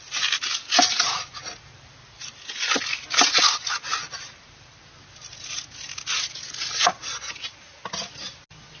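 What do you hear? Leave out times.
Water pouring and trickling in several short bursts, with quiet gaps between them and one sharp knock late on.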